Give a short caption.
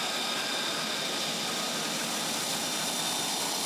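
F-35A Lightning II jets' Pratt & Whitney F135 turbofans running at taxi power: a steady high whine over a wide rush of engine noise.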